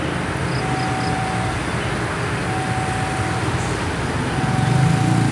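Level-crossing warning tone, one steady note sounding for about a second and then pausing for about a second, over and over. Under it runs the low rumble and engine drone of the Prameks diesel multiple unit rolling slowly into the station, which grows louder near the end.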